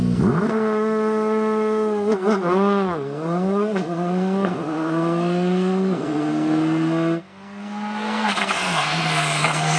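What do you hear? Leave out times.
Škoda Fabia Rally2 Evo rally car's turbocharged 1.6-litre four-cylinder engine driven flat out past the roadside in several passes, one after another. The engine note rises and drops repeatedly through quick gear shifts and lifts for corners.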